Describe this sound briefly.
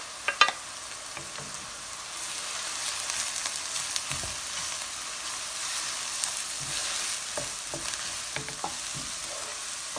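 Chopped red onion and garlic sizzling in oil in a pan while being stirred.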